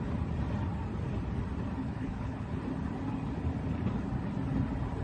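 Steady low rumble of a passenger train's coach rolling slowly along the track, heard from the coach doorway.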